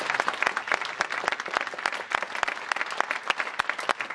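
Audience applauding, a dense patter of hand claps that gradually thins out and quietens.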